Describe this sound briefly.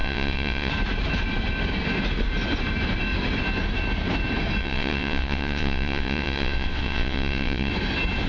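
Freight train of open-top hopper cars rolling steadily past: a continuous rumble of steel wheels on rail, with a few steady high ringing tones over it.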